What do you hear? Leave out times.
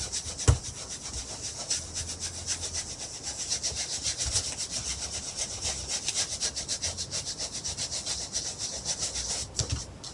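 Ink blending tool's foam pad scrubbed quickly back and forth over paper, applying ink.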